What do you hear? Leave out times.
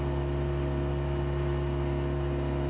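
Outboard motor of a small aluminium launch running steadily at an even, unchanging pitch.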